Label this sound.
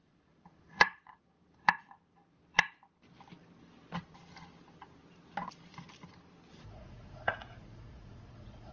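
knife chopping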